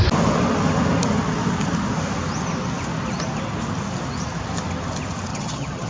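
Steady outdoor background hiss with no voices, changing abruptly a moment in. A few faint, short high chirps come about halfway through, and a few light clicks near the end.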